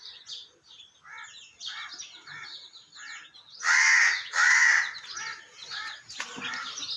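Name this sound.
parakeet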